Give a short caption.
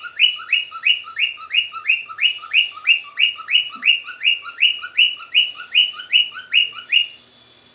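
Cockatiel chirping.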